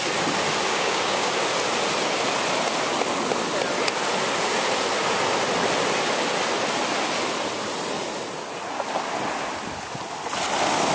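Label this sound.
surf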